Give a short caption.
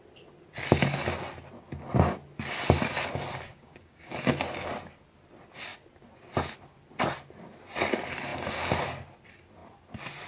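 A utensil stirring dry flour and spices in a mixing bowl, scraping and rubbing against the bowl in irregular strokes.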